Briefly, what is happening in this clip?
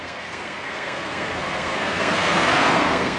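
Birds chirping in short, scattered calls over a quiet background.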